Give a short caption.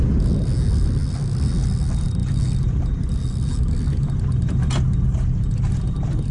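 Boat's outboard motor running steadily at trolling speed, a low rumble, with a higher whirring that comes and goes.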